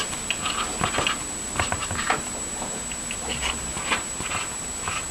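Felt-tip marker scratching and squeaking on paper in short, irregular strokes as letters are written.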